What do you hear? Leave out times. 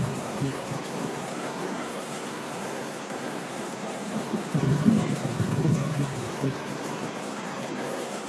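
Steady rain falling, with two low rolls of thunder.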